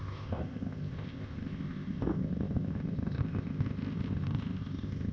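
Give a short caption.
KTM 500 EXC-F single-cylinder four-stroke dirt bike engine running under load on a trail ride, its pitch rising and falling repeatedly as the throttle opens and closes.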